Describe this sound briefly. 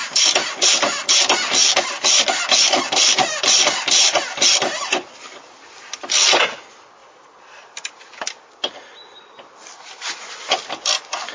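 Hand ratchet wrench with a 10 mm socket on an extension clicking as it is worked back and forth to back out a bolt.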